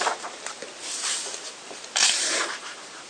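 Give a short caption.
Pages of a large hardcover book being turned one after another by hand.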